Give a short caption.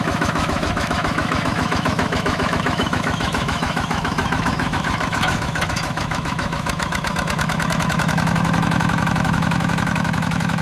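Single-cylinder diesel engine of a two-wheel walking tractor running steadily under load while ploughing.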